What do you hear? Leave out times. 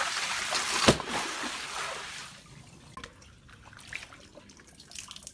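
A water-filled stretchy rubber toy bursting.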